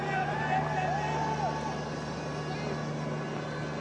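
Open ground ambience from a cricket match: a steady low hum with voices calling out and shouting over it during the first two seconds, then settling.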